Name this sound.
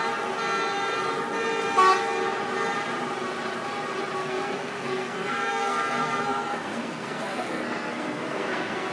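truck horn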